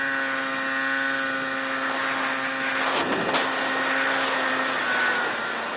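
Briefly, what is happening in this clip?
Snowmobile engine running under throttle, its pitch swinging up and down.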